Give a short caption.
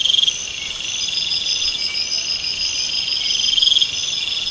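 Night chorus of high-pitched calls.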